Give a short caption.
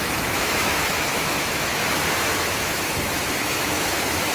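Heavy cyclone downpour falling steadily on corrugated-tin roofs and the street, with runoff pouring off the roof edges.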